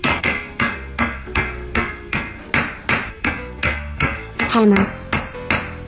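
Hammer blows struck at an even pace, about two and a half a second, seventeen or so in all, with a short ring after each.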